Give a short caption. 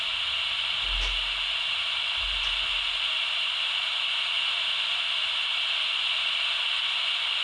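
Steady hiss from the speaker of a cheap children's walkie-talkie: the open noise of its one-transistor superregenerative receiver with no signal coming in.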